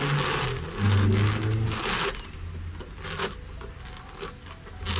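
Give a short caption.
Hand-cranked drum carder being turned, its carding teeth pulling silk and wool fibre onto the drum: a rough, irregular rasping in repeated strokes.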